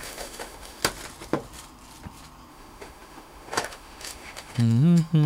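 Soft handling of a cardboard trading-card box and its cards, with a few faint clicks and taps. Near the end a man's voice starts and holds a drawn-out word.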